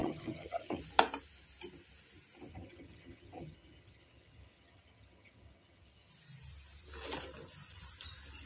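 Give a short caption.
Hot oil sizzling steadily around deep-frying coconut burfis.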